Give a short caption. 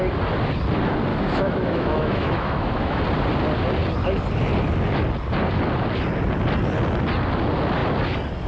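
Steady wind rushing over the microphone while riding a 2021 Honda PCX 125 scooter, with the scooter's single-cylinder engine and road noise underneath.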